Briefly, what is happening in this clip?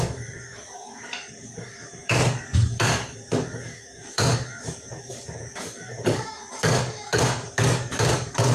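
A large kitchen knife hacking again and again into a hard-rinded pumpkin on a counter, each blow a sharp knock. The rind is so hard that it takes many blows.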